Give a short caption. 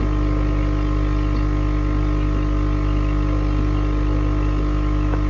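Steady electrical hum from an aquarium pump. It is a constant drone of several low tones, with a few faint ticks over it.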